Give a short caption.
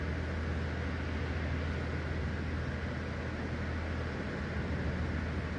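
Steady low machine hum under an even rushing noise, unchanging throughout.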